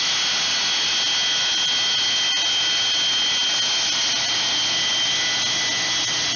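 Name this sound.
jet engine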